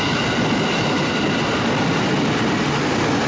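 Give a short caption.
Heavy rain falling steadily while a KRL electric commuter train passes close by.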